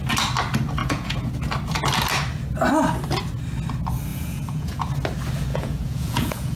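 Scattered light clicks and knocks of hands working the metal pins loose from the joints of a knock-apart wooden throne frame.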